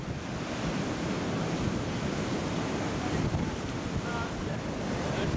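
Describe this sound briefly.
Strong wind buffeting the microphone over the steady rush of heavy surf breaking on the shore.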